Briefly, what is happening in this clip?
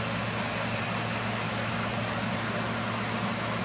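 Steady hum of a 25 kW air-cooled induction heating power source and its forging inductor running continuously: a low, double-toned hum over a steady rush of cooling-fan air.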